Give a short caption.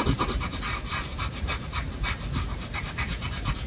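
Felt-tip marker colouring in on paper.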